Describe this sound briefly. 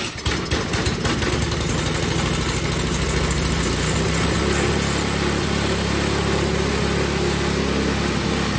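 Craftsman single-stage snowblower's four-stroke engine starting and dying, again and again.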